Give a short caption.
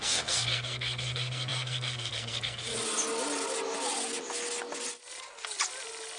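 Block-sanding of cured body filler and glazing putty by hand, with a flexible sanding block and 180-grit paper, to level the repair before primer.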